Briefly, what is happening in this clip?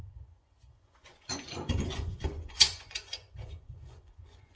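A brass-unioned circulating pump and its metal fittings being handled, giving irregular metal clinks, knocks and rattles, with a few louder knocks.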